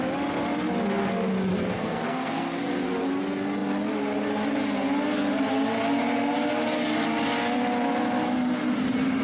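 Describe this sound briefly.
Several small race cars racing together on a speedway track. Their engines overlap in a loud, continuous drone whose pitch keeps rising and falling as the cars accelerate and ease off.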